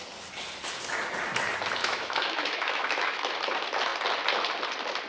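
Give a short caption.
Audience applauding.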